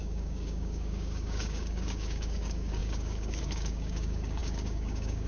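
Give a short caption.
Steady low rumble of an idling engine, with faint scattered clicks and rustles over it.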